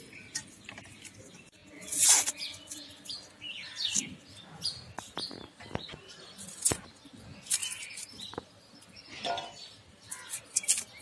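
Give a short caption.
Scattered clicks and knocks of hands, a knife and ingredients against a stainless steel bowl.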